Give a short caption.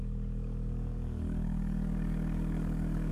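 SLAPZ Audio Oblivion 12-inch dual-voice-coil subwoofer, unboxed in free air, playing a 40 Hz test tone at high power (around 1,000 to 2,200 watts RMS as the gain is raised).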